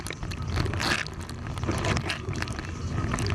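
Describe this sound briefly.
Dishwasher wash cycle heard from inside the tub: jets of water pelting the camera and dishes in loud, uneven surges over a low machine rumble.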